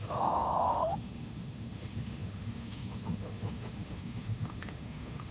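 Backyard hen giving one short, low call near the start, faintly heard. Several short high chirps from small birds come and go through it.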